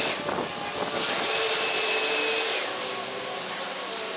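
Motor of a corded electric cutting tool winding down just after the start, then spinning up again about one and a half seconds in, running steadily for about a second and a half and winding down. Rustling and snapping of brush comes between the two runs.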